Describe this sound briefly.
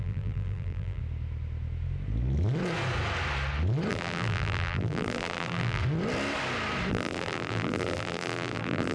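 Mercedes C63 AMG 507's 6.2-litre V8 through a full Armytrix exhaust with its valves open. It idles steadily.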